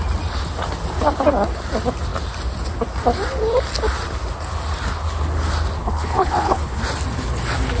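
Brown hens clucking in short, scattered calls, quiet overall, over a low steady rumble.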